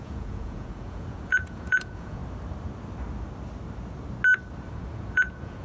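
Keypad of a Linear AE-100 telephone entry panel beeping as its buttons are pressed: four short beeps on one pitch, two in quick succession, then two more about a second apart near the end.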